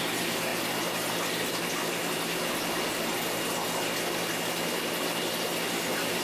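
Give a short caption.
Aquarium water moving steadily over a low, even hum: a tank filter running.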